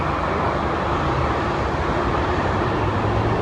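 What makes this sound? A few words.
engine noise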